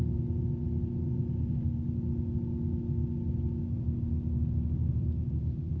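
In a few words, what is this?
car interior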